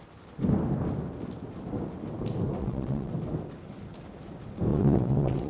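Thunderstorm: steady rain with two long rolls of thunder, the first about half a second in and the second about four and a half seconds in.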